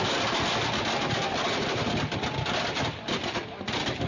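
Firecrackers packed into a burning Ravan effigy going off in a rapid, dense crackling rattle of bangs, like machine-gun fire, thinning to scattered bangs after about two seconds.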